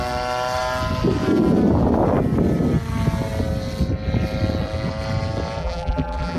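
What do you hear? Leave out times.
Desert Aircraft DA-60 single-cylinder two-stroke petrol engine of a large radio-controlled Extra 300 aerobatic plane, running under throttle with its pitch rising and falling as the plane flies past. Wind buffets the microphone.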